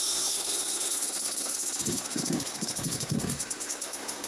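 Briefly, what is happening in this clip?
Prairie rattlesnake rattling its tail.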